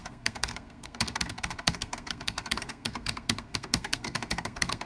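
Fast computer-keyboard typing: a quick, uneven run of key clicks, several a second.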